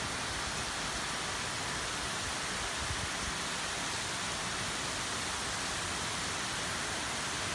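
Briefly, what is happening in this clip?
Heavy rain pouring down as a dense, steady hiss.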